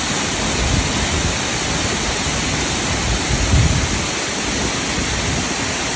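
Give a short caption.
Tall multi-tiered waterfall cascading over rock: a steady, dense rush of falling water. A few brief low rumbles rise out of it.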